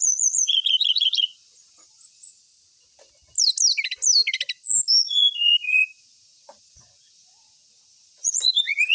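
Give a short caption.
Brown-chested jungle flycatcher singing.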